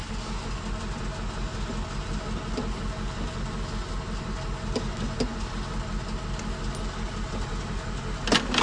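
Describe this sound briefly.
Pickup truck engine idling steadily.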